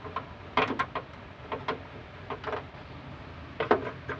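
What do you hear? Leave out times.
Screwdriver clicking, knocking and scraping against the plastic back cover of a Sony CRT television as its screws are undone.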